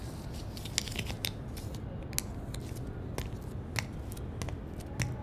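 Scissors snipping flower stems over newspaper: a string of irregular sharp snips, about eight, with light rustling between them.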